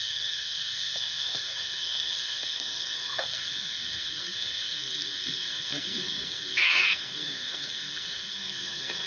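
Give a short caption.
Steady high-pitched drone of an insect chorus. A few short sharp noises break through it.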